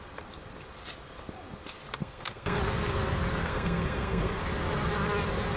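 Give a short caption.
Insects buzzing steadily.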